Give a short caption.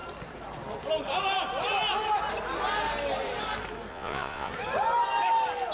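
Footballers calling and shouting during play on an outdoor artificial pitch, with the sharp thuds of a football being kicked scattered through.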